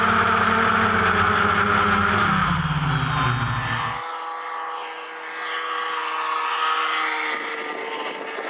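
Great Planes Escapade MX radio-control sport plane's engine and propeller, loud and close as heard from a camera on board, running steadily and then dropping in pitch about two to four seconds in. It then changes abruptly to the plane heard from the ground: fainter and thinner, with a steady hum.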